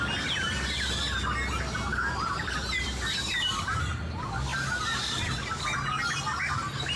Los Ceibos, Guayaquil, Ecuador - WLD 2013: Árbol de tilingos (Tilingo trees)
Author: Juan José Ripalda
Location: Los Ceibos, calle Dr. Carlos Alberto del Río
Equipment: Tascam DR-07 mk II / Soundman OKM Binaural
Everyday at 6 am and 6 pm, birds from all over the city of Guayaquil gather in specific trees to form a choir of indistinct yet rich tonalities. In the neighborhood of Los Ceibos, tilingo birds find cane trees to complete their mystic hours.
Provincia del Guayas, Ecuador, March 2013